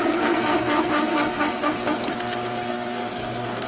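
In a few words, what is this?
lathe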